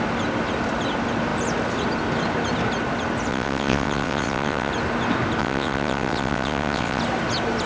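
Outdoor backyard ambience: birds chirping again and again in short, high, quick notes over a steady hum, with a few brief knocks.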